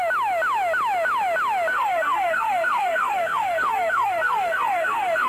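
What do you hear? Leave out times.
Practice emergency locator transmitter (ELT) signal heard over the aircraft radio.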